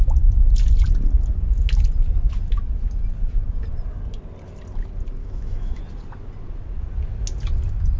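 Water splashing and sloshing, with scattered drips and sharp clicks over a strong low rumble that drops away briefly about halfway through.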